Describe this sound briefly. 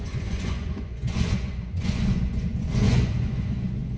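ZAZ-968M Zaporozhets's air-cooled V4 engine running, heard from inside the cabin.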